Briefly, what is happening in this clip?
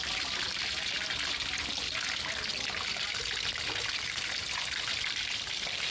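Marinated queenfish fillets frying in oil in a steel wok over low heat: a steady sizzle scattered with fine crackles and pops.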